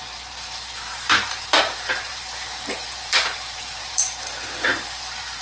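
Chicken frying gently in a metal kadai with a steady soft sizzle, while seven or so sharp taps ring out at uneven intervals.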